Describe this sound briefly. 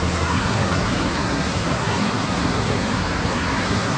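Shallow ocean surf washing and breaking around the legs of someone wading, a loud steady hiss of moving water.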